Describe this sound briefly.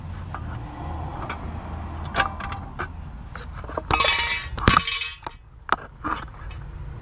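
Metal clinks, knocks and scrapes of a red trolley jack and tools under a car's front suspension as the jack is lowered from the lower suspension arm.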